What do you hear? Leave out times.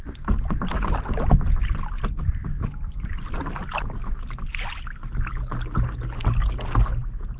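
Water splashing and sloshing in uneven strokes, over a low rumble of wind on the microphone.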